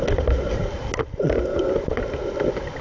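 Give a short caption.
Sea water heard through an underwater camera near the surface: uneven rushing and gurgling with many short clicks and pops, over a faint steady hum.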